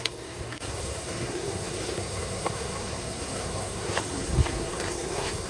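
Pool filter pump running: a steady hum with a faint tone, with a few light clicks and a low thump about four and a half seconds in.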